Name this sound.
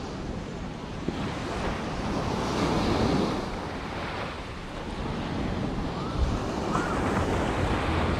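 ocean waves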